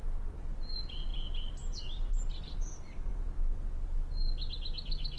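Small birds chirping: a few short high calls, then a quick run of about eight repeated notes near the end, over a low steady background rumble.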